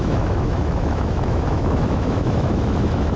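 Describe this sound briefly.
Steady wind noise on the microphone mixed with the tyre and road noise of a car cruising at about 100 km/h in strong wind. It is an even, low-heavy rush with no changes.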